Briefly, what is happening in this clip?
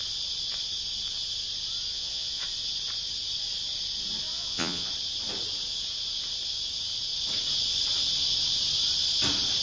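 Steady, high-pitched chorus of insects in the surrounding trees, with a few scattered knocks and clunks as the bus's side compartment and door are handled.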